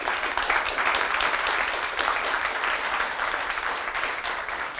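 Audience applauding. It starts suddenly and dies away near the end.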